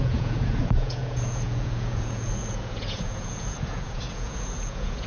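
Forest insect calling: a high, thin trill repeated in short phrases of about half a second, five or six times. A single sharp knock sounds about a second in.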